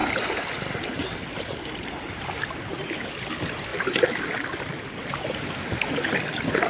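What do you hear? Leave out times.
Water lapping and trickling around a kayak as it is paddled slowly, with small irregular splashes and drips from the paddle.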